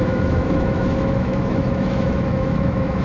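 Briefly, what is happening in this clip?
MAN NG 262 articulated bus under way.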